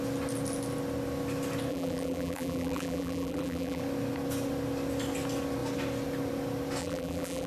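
A steady electrical hum, with a few faint, short ticks scattered through it.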